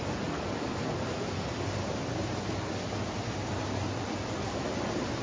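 Steady rush of a stream cascading over rocks in a narrow gorge, an even noise without a break.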